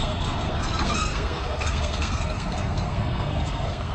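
An emergency vehicle's siren wailing up and down in pitch, about two and a half sweeps a second, over a steady low rumble of road traffic.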